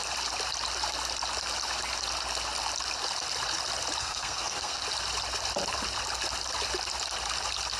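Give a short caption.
Soft rain falling steadily: an even hiss dotted with many small drop ticks.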